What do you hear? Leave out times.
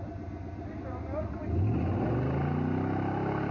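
Jeep's engine revving hard as it churns through deep mud.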